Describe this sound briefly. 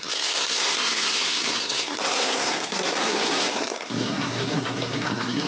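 Oil sizzling in a deep fryer, a crackling rain-like hiss, broken by cuts into a few short stretches.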